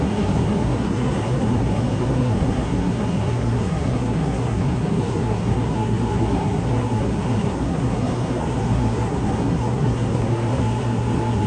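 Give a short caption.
Light propeller airplane's engine and propeller droning steadily, heard from inside the cabin on final approach.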